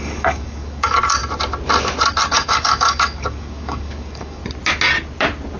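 A quick run of light clicks and scrapes, then two sharper clicks about four and a half seconds in, as battery cables are unfastened from the inverter's input terminals and handled. A faint steady low hum runs underneath.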